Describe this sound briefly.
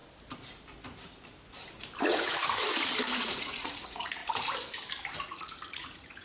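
Water splashing and streaming off a steel wheel rim as it is lifted out of a water-transfer-printing dip tank.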